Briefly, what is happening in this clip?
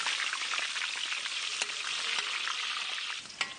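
Katla fish frying in hot mustard oil in an iron kadai.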